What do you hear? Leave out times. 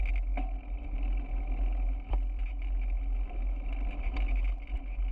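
Steady wind rumble and road noise on a camera riding on a moving bicycle, with a few sharp clicks or knocks along the way.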